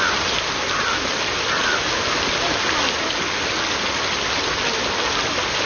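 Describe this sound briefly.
Outdoor aviary ambience.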